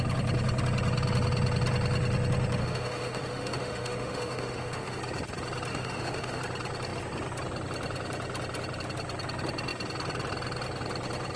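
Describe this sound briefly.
John Deere 35D mini excavator's Yanmar diesel engine idling steadily.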